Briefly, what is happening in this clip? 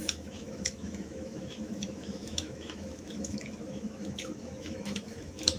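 Two people eating a meal by hand from steel plates: scattered soft wet chewing and mouth clicks.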